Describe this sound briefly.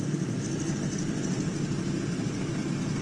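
1929 Ford Tri-Motor's radial engines running steadily at low taxi power, heard from inside the cabin right beside the wing engine and propeller.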